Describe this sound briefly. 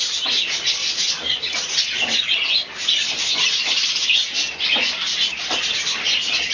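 Budgerigars chattering and chirping continuously, a dense unbroken warble of many birds.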